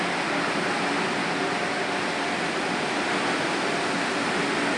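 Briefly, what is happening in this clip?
Industrial continuous microwave conveyor dryer running. Its rows of cooling fans give a loud, steady rush of air noise, with a faint even hum underneath.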